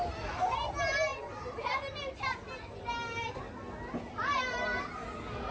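High-pitched children's voices calling and squealing in a handful of short cries, over the steady noise of children playing.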